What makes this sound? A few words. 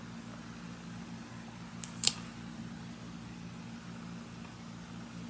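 room tone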